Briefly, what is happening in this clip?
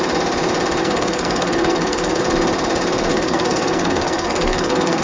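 Steady mechanical whirr and clatter of a film projector running, heard on the soundtrack of a silent home-movie transfer, unchanging throughout.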